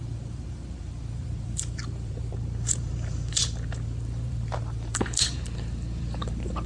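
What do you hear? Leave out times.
A mouthful of bubble gum (three pieces of Hubba Bubba) being chewed and worked with the tongue and lips: scattered soft wet clicks and smacks.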